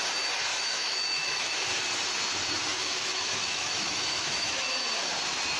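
A motor-driven machine running steadily: a loud, even rushing hiss with a thin high whine over it.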